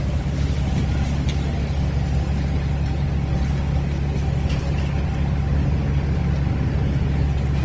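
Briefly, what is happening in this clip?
2011 Orion VII third-generation diesel transit bus idling at a stop, a steady low engine drone.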